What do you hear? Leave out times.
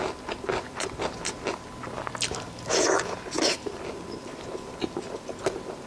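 Close-miked eating: biting and chewing braised lamb leg meat off the bone, with irregular wet mouth clicks and smacks and a few louder bites.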